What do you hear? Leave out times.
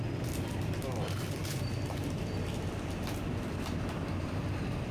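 Road traffic.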